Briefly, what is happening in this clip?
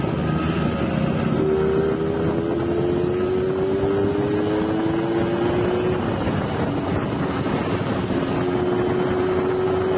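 Yamaha RX-King two-stroke single-cylinder engine with its stock catalytic-converter muffler, under way.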